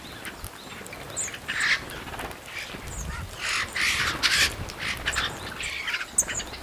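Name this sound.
birds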